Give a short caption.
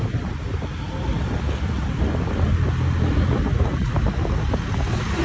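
Steady ride noise from a motorcycle moving through traffic: a loud, continuous low rumble of engine, tyres and wind buffeting the microphone.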